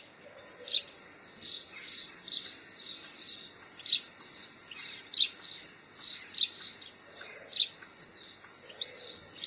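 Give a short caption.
Small garden songbirds chirping.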